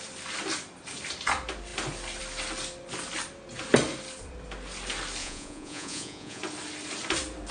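Hands kneading a food mixture in a glass bowl: irregular squishing and handling sounds with knocks against the glass, the sharpest knock about three and a half seconds in.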